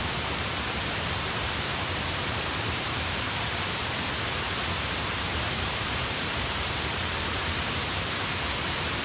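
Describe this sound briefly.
Wide waterfall cascading over many thin layers of rock, rushing steadily.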